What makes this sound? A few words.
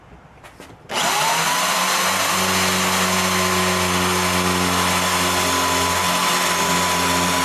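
hammer drill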